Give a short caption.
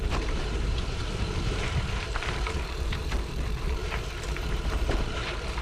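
Bicycle with knobby tyres riding a dirt forest trail.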